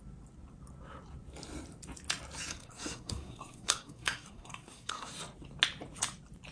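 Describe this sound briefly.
Close-miked chewing of curried fish and rice eaten by hand.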